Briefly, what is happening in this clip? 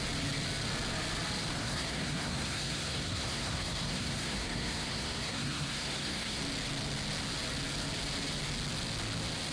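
Steady, even hiss, strongest in the upper range.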